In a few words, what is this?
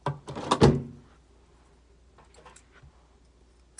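pistol parts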